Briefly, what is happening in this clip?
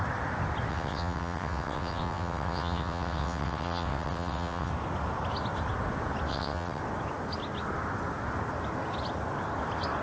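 Short, high chirping calls of European goldfinches, scattered irregularly throughout, over a steady low background rumble.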